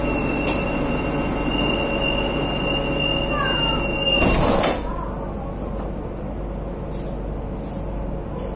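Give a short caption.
Madrid Metro Line 9 train's door-closing warning.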